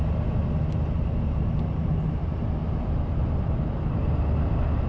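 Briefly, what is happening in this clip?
Vehicle engine running steadily with road noise as it drives along, a constant low hum.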